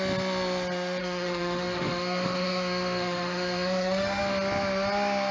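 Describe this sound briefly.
Two-stroke chainsaw cutting into the trunk of a standing poplar to fell it, its engine held at a steady high speed under load.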